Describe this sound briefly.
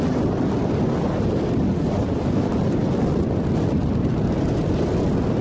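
Steady rush of wind on the microphone of a moving motorcycle, with the motorcycle running at road speed underneath.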